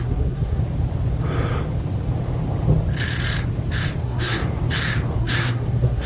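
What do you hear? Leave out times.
RazoRock Game Changer 0.68 safety razor cutting stubble on a lathered cheek: about a dozen short, crisp scraping strokes, some in quick pairs.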